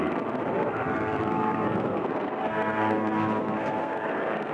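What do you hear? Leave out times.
Container ship horns.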